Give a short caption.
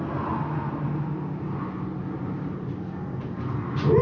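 A wintry soundscape played in a dark diorama.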